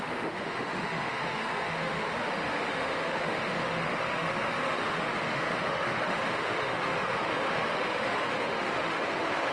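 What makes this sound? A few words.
tractor engine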